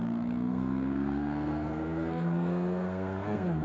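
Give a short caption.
Suzuki sport motorcycle's engine heard from on the bike while riding hard on a track. The revs fall.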